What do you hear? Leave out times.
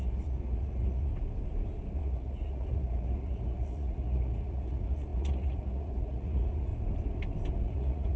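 Passenger train's steady running rumble, wheels on rails, heard from inside the carriage, with a few faint ticks.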